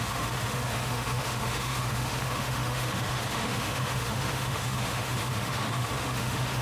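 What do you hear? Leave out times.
Massey Ferguson 397 tractor engine running steadily under load while it drives a rotary tiller.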